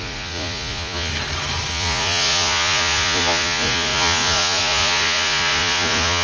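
A pan of potato and small brinjal curry sizzling and bubbling in oil and tomato juice with the lid off: a steady hiss that grows louder about two seconds in.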